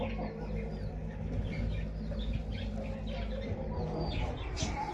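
Many short chirps and clucks of penned poultry and small birds, several a second, over a low steady hum, with a brief low rumble about four and a half seconds in.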